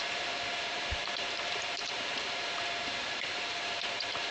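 Computer keyboard keys being typed: a scattered, irregular series of faint keystroke clicks.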